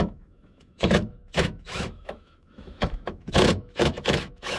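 Impact driver run in a series of short bursts, about a dozen, loosening 8 mm bolts.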